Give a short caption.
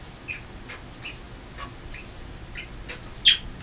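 A small bird chirping faintly.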